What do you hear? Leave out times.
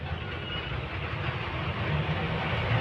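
Truck engine running and road noise heard from inside the cab as the truck moves slowly along a mountain road.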